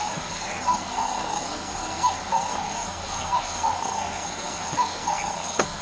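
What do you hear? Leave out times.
Insects chirping.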